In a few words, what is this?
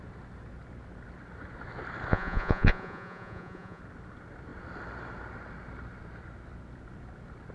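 sea waves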